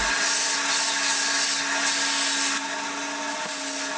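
Carpet extractor running, its clear hand tool drawn across the truck's carpet and sucking up dirty rinse water with a steady hiss over the motor's whine. The hiss gets somewhat quieter about three seconds in.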